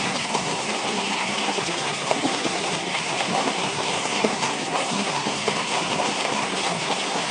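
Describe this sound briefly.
Shallow rocky stream flowing, a steady rush and trickle of water running over stones.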